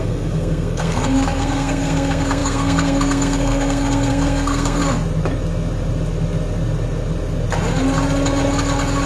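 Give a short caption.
Hand-held immersion blender running in a saucepan, puréeing cooked artichokes into a cream.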